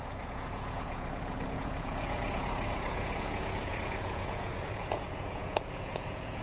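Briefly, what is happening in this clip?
Kubota compact tractor's diesel engine running steadily as it drives with a load on its front loader, with a few sharp clanks along the way.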